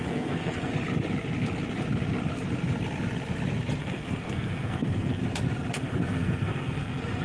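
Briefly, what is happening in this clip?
Boat engine running steadily at idle.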